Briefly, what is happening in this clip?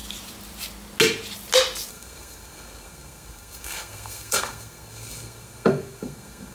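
A metal aerosol-type can being picked up and handled with gloved hands: a few scattered clicks and knocks.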